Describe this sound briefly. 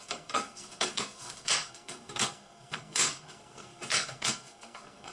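Disassembly of a plastic laptop case by hand.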